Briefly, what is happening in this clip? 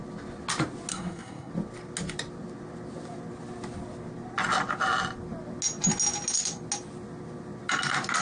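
Steel parts of a Norinco SKS rifle's bolt and action clicking and clinking as they are fitted back together after cleaning.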